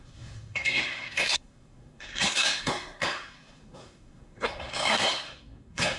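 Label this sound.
cordless drill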